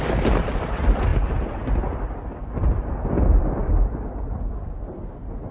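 A loud thunderclap that breaks suddenly and rolls on as a deep rumble, its higher tones dying away over the following seconds.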